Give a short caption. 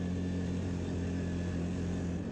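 Linhai 300 ATV engine running while riding, its pitch rising and falling as the throttle is opened and eased.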